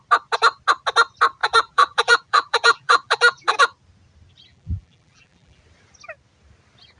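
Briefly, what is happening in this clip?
Chukar partridge calling.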